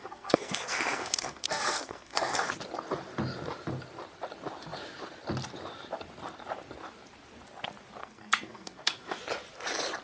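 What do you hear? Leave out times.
A person chewing and biting a mouthful of pork stomach, rice and lettuce, with irregular wet mouth clicks and crunches.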